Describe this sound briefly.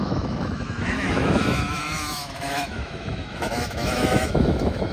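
Yamaha dirt bike engine revving up and easing off as it rides over the track's jumps, under heavy wind rumble on the microphone.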